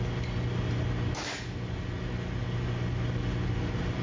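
Steady low hum of a ship's machinery and ventilation, with a short burst of noise about a second in.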